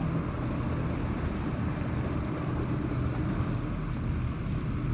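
A distant engine humming steadily over a constant hiss, with no change in pitch or level.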